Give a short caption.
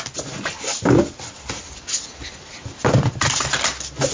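A deck of oracle cards being shuffled by hand, heard as irregular bursts of rustling and flicking with several louder knocks.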